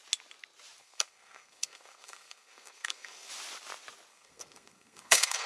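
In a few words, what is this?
duck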